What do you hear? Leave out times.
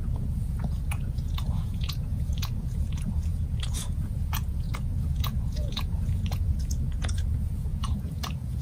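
Shih Tzu nibbling and licking at its paw: a long run of faint, irregular mouth clicks and smacks.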